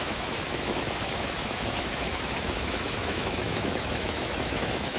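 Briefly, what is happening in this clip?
Small hail falling steadily on artificial turf and pavement, a dense, even hiss of countless tiny impacts.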